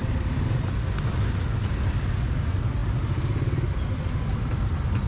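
Steady low rumble of city street traffic, motorbikes and cars running past.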